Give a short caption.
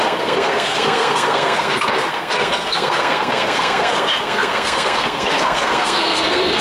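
Small kiddie-ride car rattling and clattering along its track as it runs, a steady busy clatter of wheels and metal.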